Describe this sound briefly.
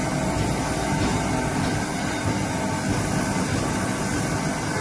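Crankshaft grinding machine running, its abrasive wheel grinding a journal of a JCB engine crankshaft under a flood of coolant: a steady spraying hiss over a low machine hum.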